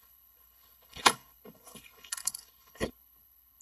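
Sheet of paper being shifted and smoothed by hand on a paper trimmer, with one sharp click about a second in, then a few soft taps and rustles.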